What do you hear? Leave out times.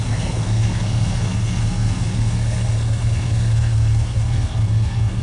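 1964 Pontiac GTO's 389 V8 running steadily at idle while still cold, its carburetor without a choke.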